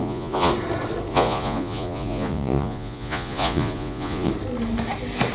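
Paper decal sheets being handled and laid down on paper: soft rustles with a handful of light ticks and taps, scattered and irregular.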